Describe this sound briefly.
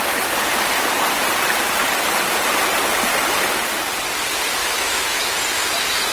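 Rocky mountain stream rushing over boulders: a steady wash of running water.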